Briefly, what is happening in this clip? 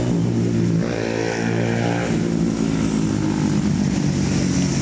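Motorcycle and car engines running past on a busy street.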